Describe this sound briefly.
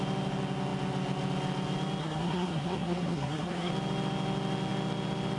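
Multirotor drone's motors and propellers whirring steadily, heard through the onboard camera's microphone, the pitch shifting slightly a few times as the drone adjusts.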